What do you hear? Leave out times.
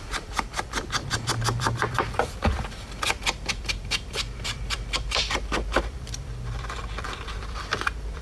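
Hands handling and rubbing paper and card stock with craft tools: scattered taps, scrapes and rustles.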